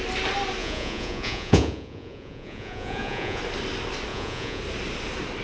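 Ice hockey play in a rink: skates scraping the ice, with one sharp, loud bang a little under two seconds in.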